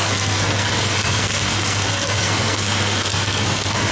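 Sliced onions frying in oil in a stainless steel pan, a steady sizzle with a few faint pops. A low steady hum runs underneath.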